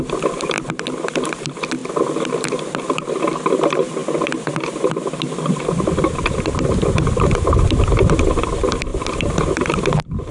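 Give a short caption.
Rain falling, with many scattered drops ticking sharply close by and a low rumble that swells and fades several times.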